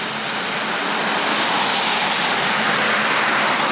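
Street traffic: a passing vehicle's road and engine noise, growing louder through the second half.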